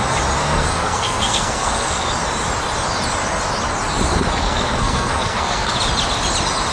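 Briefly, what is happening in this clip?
A large flock of great-tailed grackles calling all at once, a dense, constant mass of squeaky chatter and clicking calls.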